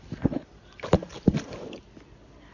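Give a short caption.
Handling noise from a phone recording: rubbing and a few sharp knocks.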